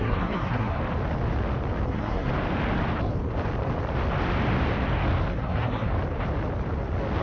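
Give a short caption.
Steady wind noise rushing and rumbling over the microphone of a rider moving along on an electric unicycle. It is loudest in the low end and has no breaks.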